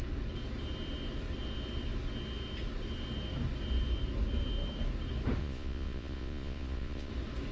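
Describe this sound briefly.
Metrolink commuter train.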